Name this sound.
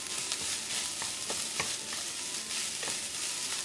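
frying pan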